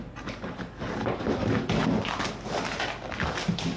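Scissors cutting through packing tape and a cardboard box, then the cardboard tearing and crackling as the cut side of the box is pulled open. The loudest rip comes about two seconds in.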